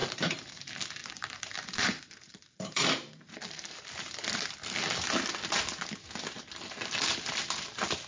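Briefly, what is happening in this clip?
Plastic parcel wrapping and brown packing tape crinkling and tearing as the parcel is cut open with scissors and pulled apart, with sharp snaps among the rustle.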